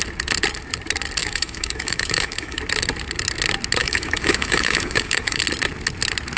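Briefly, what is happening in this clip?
Bicycle rolling over a rough gravel and dirt path: steady tyre crunch and rumble with frequent rattling knocks as it goes over bumps.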